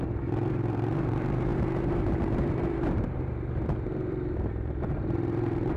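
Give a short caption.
Honda NC700 motorcycle's 670 cc parallel-twin engine running steadily while riding a gravel dirt track.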